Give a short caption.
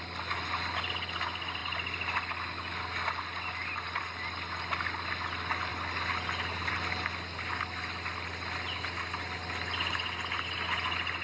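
Steady, dense chorus of calling frogs at the water's edge.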